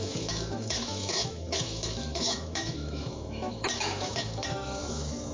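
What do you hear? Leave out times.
Metal utensil scraping and clinking against a wok in quick, irregular strokes as diced onions and crushed garlic are stirred in sizzling oil.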